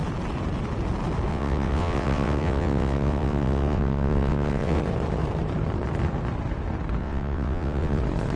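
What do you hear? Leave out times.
Long March 5 rocket engines during ascent.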